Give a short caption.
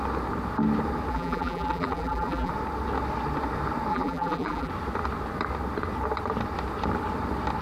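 Steady rush of air over a hang glider's microphone in soaring flight, with a faint steady tone that drifts slightly lower.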